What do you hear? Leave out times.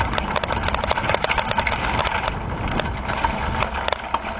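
Mountain bike rattling and clattering non-stop over a rough, rocky dirt trail on a descent, picked up by a camera mounted on the bike: dense rapid knocks from the bike and tyres on stones, over a low rumble.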